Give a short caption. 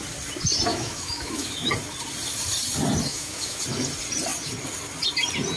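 Dairy cows tearing at and chewing dry hay at a feed rail.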